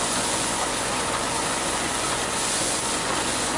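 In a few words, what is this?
grain huller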